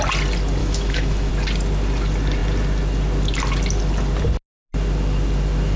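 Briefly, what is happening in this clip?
Small splashes and drips of water as hands rub and rinse squid in a bowl of water.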